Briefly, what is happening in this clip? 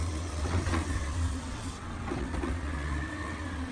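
Garbage truck's diesel engine rumbling and revving up and down in long swells, with sharp air-brake hisses now and then.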